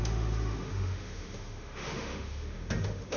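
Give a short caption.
An engine running, its low rumble rising and falling.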